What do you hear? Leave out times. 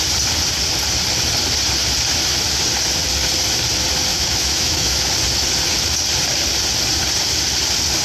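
Ballast-sweeping track machine at work: its engine runs while the sweeping unit under the front clears leftover ballast stones off the rails, making a steady, loud mechanical din.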